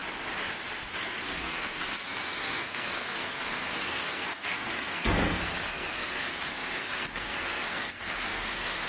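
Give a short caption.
Heavy rain pouring onto a wet paved lane and its puddles, a steady dense hiss of drops.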